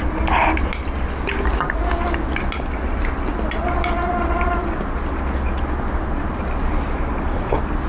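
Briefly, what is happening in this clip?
Cutlery clicking against a plate while eating, with two short pitched cries.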